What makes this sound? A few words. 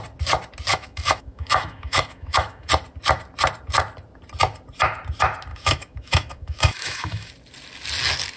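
knife chopping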